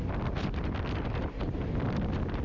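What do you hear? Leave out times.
Loud, steady wind rushing over the microphone held out of the window of a moving electric local train (EMU), mixed with the train's running noise.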